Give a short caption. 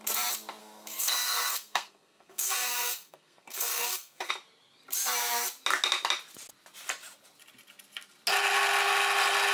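Cordless drill run in about twenty short trigger bursts, its motor whirring up and falling back each time.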